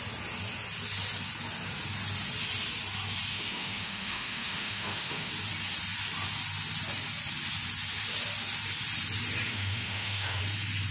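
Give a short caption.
Surmai (kingfish) slices shallow-frying in hot oil in a pan, a steady sizzle, with a few light clicks of the spatula against the pan as the pieces are turned.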